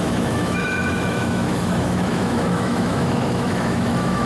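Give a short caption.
A 1999 Mori Seiki SH-400 CNC horizontal machining center cutting metal under flood coolant. A steady low hum runs under the constant hiss and splash of the coolant spray.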